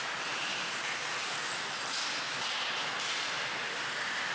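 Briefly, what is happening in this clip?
Steady, loud rink din of an ice hockey game in play, with a few faint sharp knocks.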